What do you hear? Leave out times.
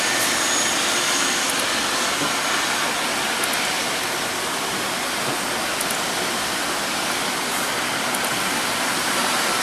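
Rubber-tyred Wenhu Line metro train running along the elevated concrete guideway past the station: a steady whooshing hum with a thin whine at times.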